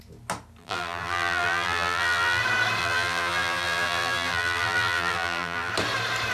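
Cordless drill-driver running steadily for about six seconds, driving an Allen-head bolt into an aluminium panel frame and load bar. A couple of clicks come just before the motor starts.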